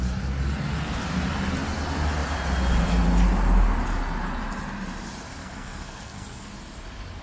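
A car passing on a wet street: tyre hiss and engine rumble swell to a peak about halfway through, then fade away.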